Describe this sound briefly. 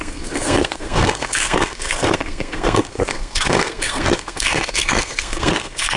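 Reshaped ice being bitten and chewed close to the microphone.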